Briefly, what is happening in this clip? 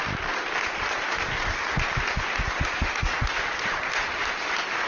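An audience applauding steadily for a long while.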